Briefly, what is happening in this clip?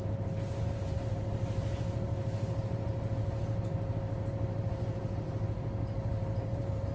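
Cabin sound of a New Flyer DE60LFR articulated diesel-electric hybrid bus.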